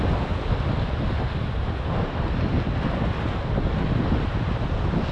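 Wind buffeting the microphone in steady gusts, over the wash of sea surging against the rocks.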